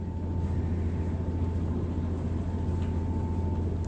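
Steady low drone of a moving car ferry's engines and machinery, heard inside the enclosed passenger cabin, with a faint steady high tone running over it.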